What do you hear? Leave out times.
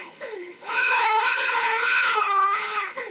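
Toddler crying in long wavering wails.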